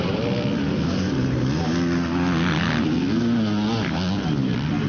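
Several 450-class motocross bikes racing, their engine notes overlapping and repeatedly climbing and dropping as the riders work the throttle and shift.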